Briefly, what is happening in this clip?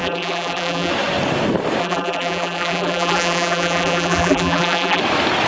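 Isuzu 6HK1 7.8-litre inline-six turbo diesel of a GMC T7500 truck running steadily.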